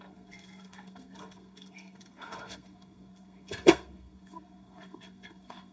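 Glass pan lid set down on a skillet of sauce with one sharp clink about three and a half seconds in, over a steady low hum.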